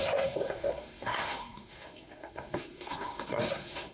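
Chef's knife scraping chopped onion across a wooden cutting board and the pieces dropping into an enamel pot: a few faint, scattered scrapes and soft taps.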